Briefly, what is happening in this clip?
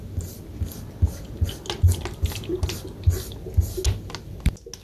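Hands working with paper in paper-doll crafting.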